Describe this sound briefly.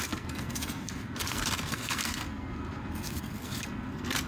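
Food wrappers crinkling and rustling as they are handled, in irregular bursts, over the low steady hum of a car engine idling.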